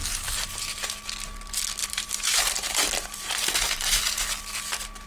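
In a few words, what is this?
foil wrapper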